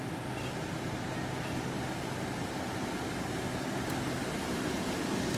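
LNER Azuma Class 801 electric train standing at the platform, giving off a steady low hum that grows slightly louder near the end.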